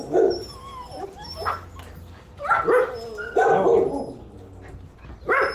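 Puppies yelping, whining and barking in a string of short calls, excited and impatient as food is set out for them.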